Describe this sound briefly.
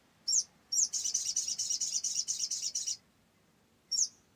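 Male olive-backed sunbird (sogok ontong) singing: sharp high chips and fast, chattering twitter trills.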